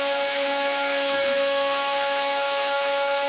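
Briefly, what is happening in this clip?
Small rotary grinder with a pointed carbide bit running steadily, grinding a V-groove across a crack in a plastic headlight tab.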